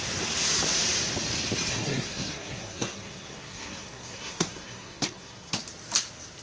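Wind rushing on the microphone, fading over the first couple of seconds, then a string of sharp, irregular wooden knocks and clatters, about half a dozen, as boards of a wooden table frame are handled.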